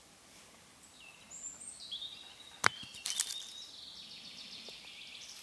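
High-pitched animal calls, chirps and rapid trilling, running through the second half, with one sharp snap about halfway through, the loudest sound.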